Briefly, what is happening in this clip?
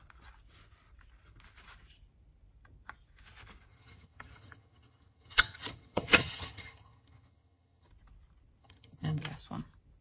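Plastic corner-rounder punch clicking shut through paper backed with a scrap of scrapbook paper.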